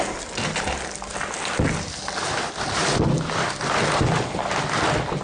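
Plastic rustling and crinkling as a resin-soaked liner in its plastic sleeve is handled and worked along a pipe packer by gloved hands, with a few dull thumps.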